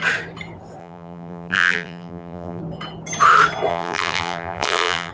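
A woman's short forced exhales, about one every one and a half seconds, in time with overhead dumbbell presses. Near the end comes a sharp knock as the dumbbells are set down on the exercise mat.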